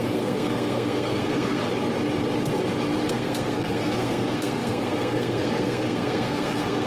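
Metal tongs clicking a few times against an air fryer basket while battered catfish fillets are turned over, over a steady appliance hum.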